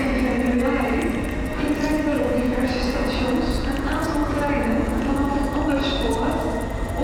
Station hall, Den Haag Centraal, sirens test
The Hague, The Netherlands, 7 February 2011